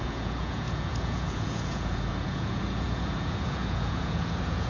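Steady low rumble of outdoor background noise, with a faint steady high tone above it.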